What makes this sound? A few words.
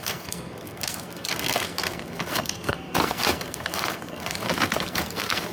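plastic wrapper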